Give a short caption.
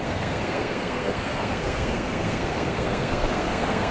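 Steady rushing wash of Caribbean surf breaking and running up a sandy beach.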